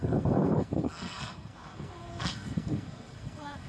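Geese honking, a few short calls in the second half, alongside people's voices.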